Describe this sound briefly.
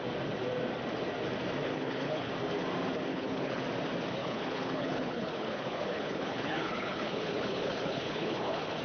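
Steady babble of many voices from a crowd at a model railway exhibition hall, with no single voice standing out.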